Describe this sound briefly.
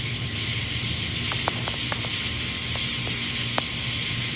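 Steady, high-pitched chorus of night insects, an even hiss that does not change.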